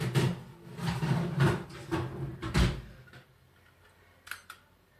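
Oven door opened and a metal baking tray slid in with clattering knocks and scraping, the door shutting with a heavy thud about three seconds in. Two light clicks follow about a second and a half later as a kitchen timer is set.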